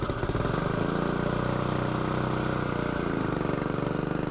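Predator 212 single-cylinder four-stroke engine of a mud motor running just after starting. Its note rises about half a second in and then holds steady, dipping briefly a little past halfway before picking up again.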